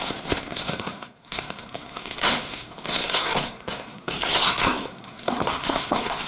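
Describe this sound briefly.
Plastic wrapping on a sealed box of trading cards crinkling and tearing as it is stripped off and the box is opened, the cards' foil packs rustling.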